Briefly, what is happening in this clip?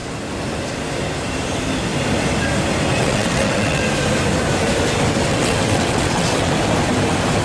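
Empty autorack freight cars rolling past on jointed-free main line track: a steady rumble and rattle of steel wheels on rail, with faint thin wheel squeals.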